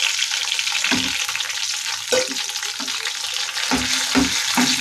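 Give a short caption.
Bread-coated taro (arbi) rolls sizzling as they deep-fry in hot oil in a black iron kadhai, a steady hiss.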